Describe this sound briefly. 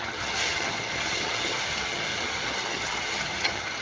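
Homemade trommel running, its mesh drum turning with a steady rattling hiss of soil and small stones tumbling through it. Occasional sharp clicks and knocks from stones.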